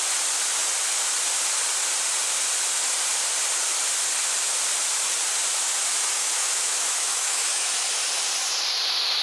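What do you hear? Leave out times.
Waterfall cascading over a rock ledge into a pool: a loud, steady rushing hiss of falling water, bright and high in tone.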